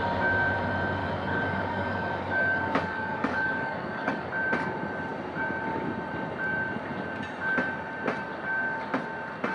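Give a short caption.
A GM GT22 CW-2 diesel-electric locomotive.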